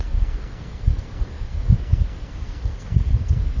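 Pause between spoken phrases: faint low rumble with a few soft clicks, and the voice coming back right at the end.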